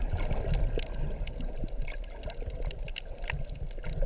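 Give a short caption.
Water sloshing and bubbling, heard underwater through a GoPro's waterproof housing while snorkeling, with many small scattered clicks.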